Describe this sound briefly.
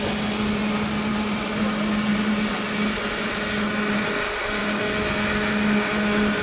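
A machine engine or motor running steadily, a constant-pitched hum over broad mechanical noise.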